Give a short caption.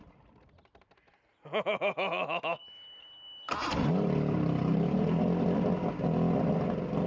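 1970 Mercury two-stroke outboard running at a high idle, surging as if trying to rev itself. The idle is too high and needs fixing.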